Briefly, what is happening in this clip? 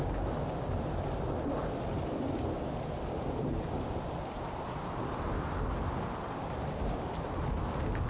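Thunderstorm.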